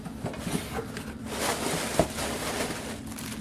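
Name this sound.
plastic packaging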